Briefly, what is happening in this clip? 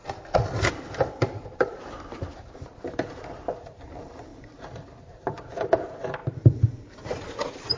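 A nut driver turning out screws from a rusty metal heater box of a 1966 Mustang, with irregular clicks, scraping and light knocks as the driver and hands work the steel housing.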